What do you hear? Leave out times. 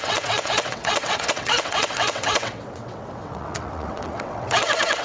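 ICS L86A2 LSW airsoft electric gun firing full-auto: two long bursts of rapid, evenly spaced shots.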